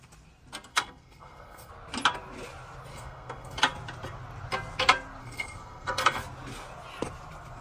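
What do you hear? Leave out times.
Irregular sharp knocks and scraping over a low, steady machine hum, typical of work in a concrete pipe factory.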